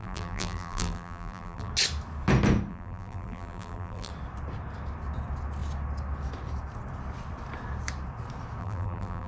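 Small metal tools and aluminium rivets being handled on a workbench and set into a wing spar: a few sharp clicks and taps, with a louder knock about two and a half seconds in, then fainter scattered clicks over a steady low hum.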